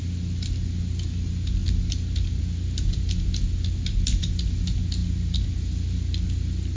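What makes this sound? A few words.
keyboard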